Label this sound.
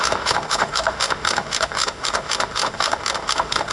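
ratchet wrench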